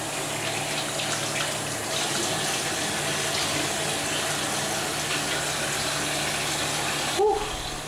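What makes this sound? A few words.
water tap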